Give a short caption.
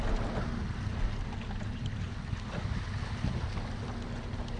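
A boat's engine running with a steady low hum, under wind buffeting the microphone and the wash of the open sea, with a few faint knocks.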